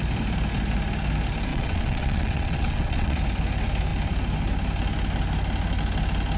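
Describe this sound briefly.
Massey Ferguson 9500 tractor running with its KS straw reaper driven empty, without straw, to check for a noise the machine had made: a steady mechanical running with a fast low pulsing.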